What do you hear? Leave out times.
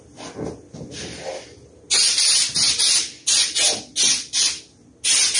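Hand trigger spray bottle squirting onto artificial Christmas tree branches during flocking.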